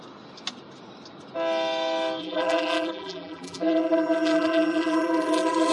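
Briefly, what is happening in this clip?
Horn of a Union Pacific GE AC4400CW diesel locomotive sounding several notes at once.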